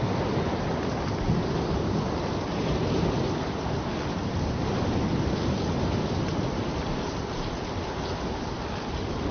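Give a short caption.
Small sea waves breaking and washing up a sand and pebble beach: a steady surf hiss that rises and falls gently.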